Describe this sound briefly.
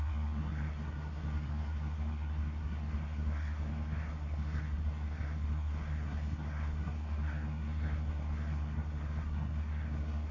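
A steady low rumble under faint distant voices, with short high calls repeating in quick runs.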